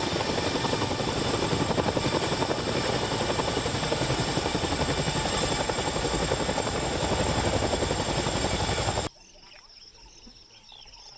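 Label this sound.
engine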